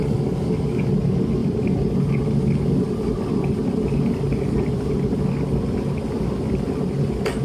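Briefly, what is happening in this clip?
A steady low motor hum.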